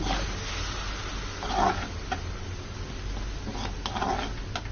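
Mutton and onion masala sizzling in a non-stick kadai with a splash of water just added, while a perforated steel ladle stirs and scrapes through it. There are two louder scrapes and a few light ticks of the ladle against the pan.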